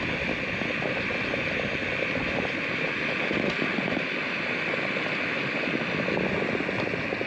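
A Jetboil gas camping stove burning with a steady hiss while water in its cup comes to the boil, with small irregular bubbling crackles throughout.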